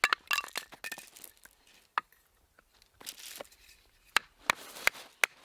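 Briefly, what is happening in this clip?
Metal clinks and gravel crunching as a small folding metal firebox is set out on the ground.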